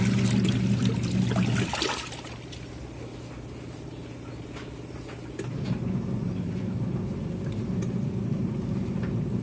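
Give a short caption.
Twin-tub washing machine on its wash cycle: the pulsator motor hums while churning T-shirts in soapy water, with sloshing and splashing.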